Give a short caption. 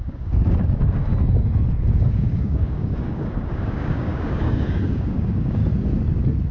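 Wind buffeting the microphone of a camera mounted on a swinging slingshot-ride capsule.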